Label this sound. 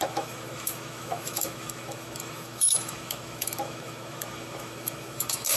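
hand tools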